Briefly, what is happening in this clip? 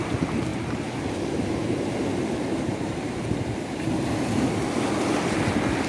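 Sea surf breaking and churning over a pebble shore where a muddy, rain-swollen river runs into the sea: a continuous rush of water that swells and eases with the breakers.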